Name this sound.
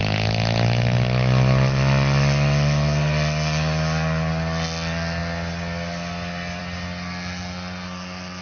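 go-kart engine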